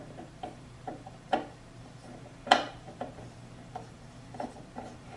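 Scattered light clicks and knocks of pliers and the pump's plastic impeller being handled on a wooden workbench while the impeller is fitted to the motor shaft, with one sharper knock about three seconds in.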